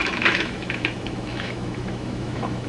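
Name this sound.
ice in bottle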